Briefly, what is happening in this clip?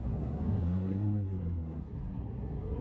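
Car driving slowly along a lane.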